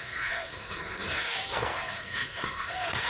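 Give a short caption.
Jungle ambience: a steady high-pitched insect drone, with soft short chirping calls now and then.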